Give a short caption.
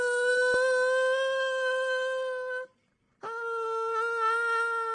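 An elderly Shih Tzu whining and crying with a plush toy in its mouth, about nine high, drawn-out cries.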